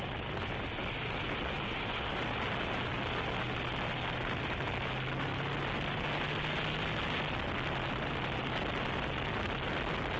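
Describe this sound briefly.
Onboard sound of a motorcycle ridden on a race circuit: loud, constant wind rush over the microphone with the engine's low drone underneath, its pitch rising and dropping several times as the rider works the throttle through the corners.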